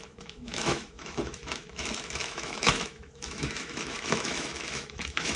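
White plastic poly mailer bag crinkling as it is handled and torn open by hand: an irregular run of rustles and crackles, the sharpest about three seconds in.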